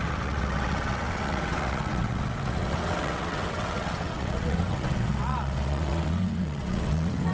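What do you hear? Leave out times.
Motor vehicle engine idling steadily close by, a low even hum, with indistinct voices in the background.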